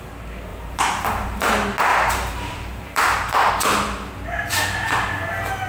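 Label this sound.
clapping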